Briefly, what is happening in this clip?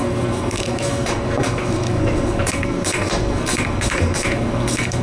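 Small finger-pump bottle of acrylic spray paint squirting in short spritzes: a couple early on.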